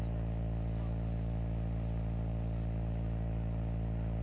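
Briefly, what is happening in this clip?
A loud, steady low drone with even overtones, like a car engine running at a constant speed picked up through the car's body.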